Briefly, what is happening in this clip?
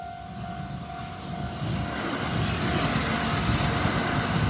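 Japanese level-crossing warning bell ringing while a Kintetsu limited express train passes over the crossing.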